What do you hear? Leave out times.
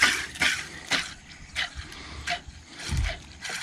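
Spinning fishing reel being worked as the line is brought in: a stretch of hiss early on.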